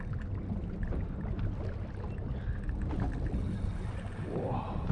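Wind buffeting the microphone over water lapping against a small boat's hull, with scattered small knocks and a brief swishing wash near the end.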